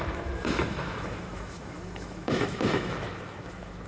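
Several sharp firework pops from a No. 8 (about 24 cm) Japanese aerial shell climbing with its rising effects: one at the start, a pair just under a second in, and another pair about two and a half seconds in, over a low rumble.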